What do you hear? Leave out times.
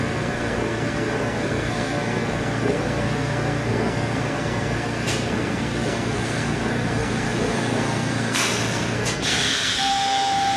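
TTC Bombardier T1 subway train standing at the platform with a steady hum of its equipment.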